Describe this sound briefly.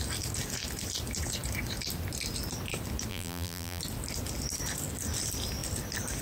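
A tabby cat chewing and licking a soft pink sausage up close: faint, irregular small clicks and smacks of its mouth and tongue.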